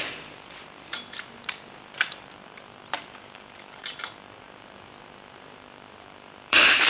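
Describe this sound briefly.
.22 smallbore target rifles firing in an indoor range hall.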